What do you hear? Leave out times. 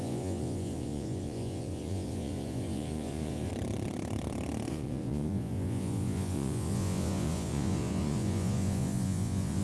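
Several racing lawnmowers' small petrol engines running together, revving as the mowers race.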